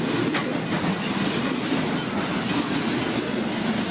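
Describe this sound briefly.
Freight cars, covered hoppers and refrigerator boxcars, rolling past at close range with the wheels clacking over the rail joints.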